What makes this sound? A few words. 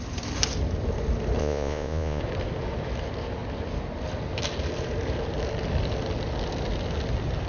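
rumble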